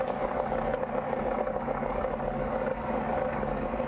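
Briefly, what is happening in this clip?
Tank engine running with a steady drone.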